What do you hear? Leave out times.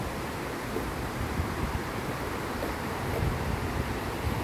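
Steady rushing outdoor noise, slowly growing louder.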